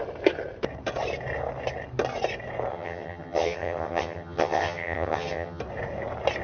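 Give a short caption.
Metal ladle scraping and clinking against an aluminium wok while stir-frying green peas, garlic and chili.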